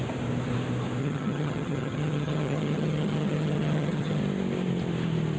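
A passing motor vehicle's engine, its pitch falling slowly over the later seconds, over a steady hiss of traffic-like background noise.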